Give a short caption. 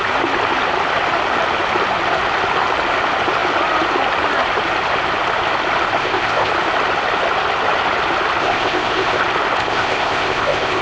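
Snowmelt water running off a snowfield in a steady stream: an even, unbroken rush.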